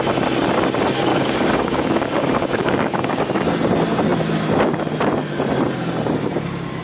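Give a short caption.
Auto-rickshaw engine running steadily while under way, heard from inside the open passenger cabin along with road and wind noise.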